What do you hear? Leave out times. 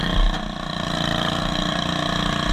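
Riding lawn mower's exposed twin-cylinder engine with two short straight exhaust pipes running loud and steady under the driver, with occasional low thumps as the derby mower is jolted and bumped.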